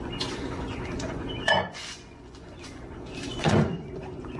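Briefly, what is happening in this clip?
Microwave oven door popped open with a sharp click.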